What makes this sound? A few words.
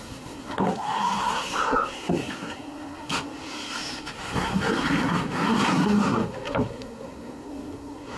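plastic bag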